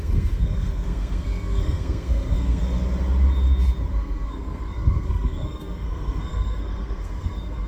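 Low, uneven rumble that swells about three and a half seconds in and again a little later.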